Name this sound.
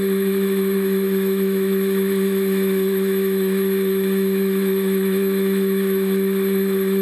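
drone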